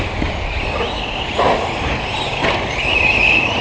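Radio-controlled cars racing, their motors making a high whine that swells about three seconds in, with two short knocks of the cars about halfway through.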